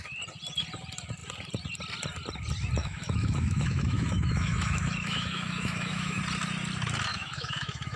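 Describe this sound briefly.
Outdoor voices calling to one another.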